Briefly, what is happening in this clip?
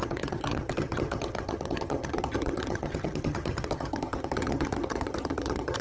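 Fingers tapping quickly and continuously on a wooden tabletop, close to the microphone.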